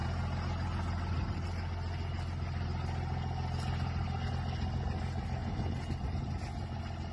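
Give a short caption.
Diesel engine of a white dually pickup idling steadily with a deep, even drone, not revved.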